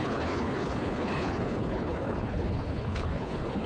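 Sea waves washing on the shore, with wind rumbling on the microphone: a steady noise.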